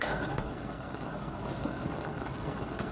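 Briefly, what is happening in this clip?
A spoon stirring soybeans in a pot of simmering soy-sauce and corn-syrup glaze: irregular light clicks of the spoon against the pot over a faint, steady simmer.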